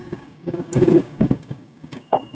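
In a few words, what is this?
touch screen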